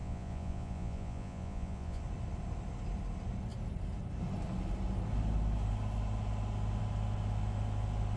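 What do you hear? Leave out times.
Semi-truck diesel engine running steadily with a low drone.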